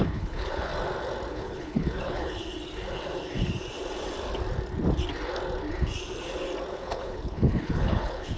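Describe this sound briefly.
Bicycle tyres rolling fast over an asphalt pumptrack, with wind buffeting the microphone and scattered knocks from the bike as it goes over the rollers.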